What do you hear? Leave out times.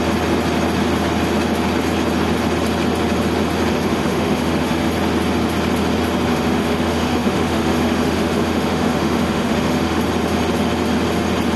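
Steady drone of an engine-driven machine with a continuous hiss, as a hose blows out the tendon duct of a post-tensioned concrete girder to clean it before grouting.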